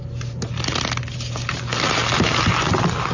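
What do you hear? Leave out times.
Hands crushing and crumbling soft chalk blocks coated in powder and glitter, making dry crunching and scraping.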